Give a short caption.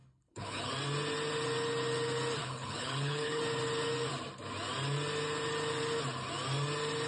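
Small bench lathe running while a hand-held tool works a bakelite prayer bead.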